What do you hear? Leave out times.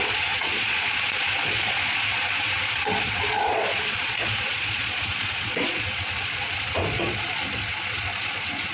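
Sliced onions and cumin seeds sizzling in hot oil in a kadhai, being fried soft and light brown. Now and then a metal spatula stirs them with short clicks and scrapes against the pan.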